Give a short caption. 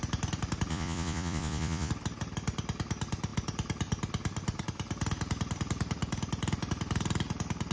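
Rebuilt 1947 Clinton single-cylinder small engine running on its own at a fast, steady pace while its carburetor is adjusted.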